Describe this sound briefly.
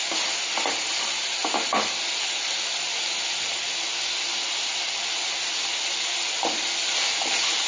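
Prawns, cluster beans, sprouted gram and sprouted small onions sizzling as they light-fry in butter in a frying pan, a steady hiss.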